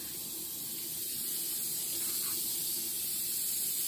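Raw ground-beef patties sizzling on the hot plates of a George Foreman electric grill as they are laid on: a steady hiss that grows slightly louder as more meat goes down.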